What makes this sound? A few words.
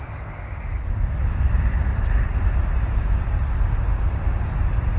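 jet engine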